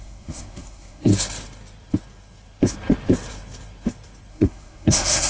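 Pen tapping and scraping on the glass of an interactive display while writing: about ten short, uneven knocks, the loudest about a second in and near the end, the last one followed by a brief scratchy hiss.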